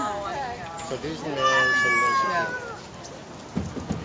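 Voices talking, then a loud, drawn-out vocal call whose pitch slowly falls, lasting about a second, with a short thump near the end.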